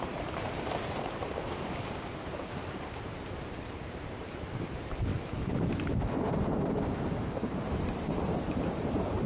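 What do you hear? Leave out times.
Violent wind and driving heavy rain of a severe thunderstorm, which the news called a derecho, rushing steadily.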